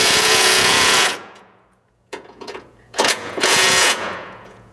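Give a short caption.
Cordless impact wrench hammering skid plate mounting bolts tight. It runs in a few short bursts.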